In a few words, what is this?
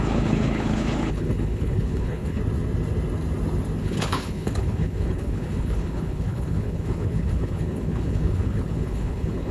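engine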